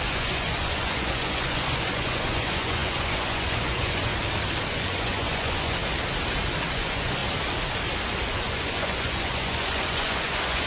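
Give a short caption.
Heavy rain falling steadily: a dense, even hiss with no single drops or pauses standing out.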